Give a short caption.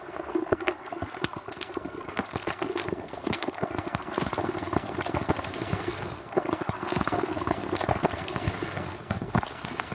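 Hot cooking oil in an iron karahi sizzling and spitting violently after ice cream is dropped in.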